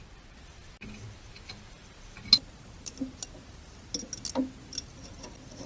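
Hand tools and bolts clicking and clinking against an aluminium chassis bracket as it is bolted up under the car. It is quiet at first; a sharp click comes about two and a half seconds in, followed by a scatter of lighter clicks.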